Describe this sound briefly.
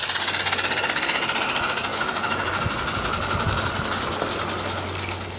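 Live-steam garden-railway locomotive running with a train of wagons: rapid, even exhaust chuffs over a steady high hiss.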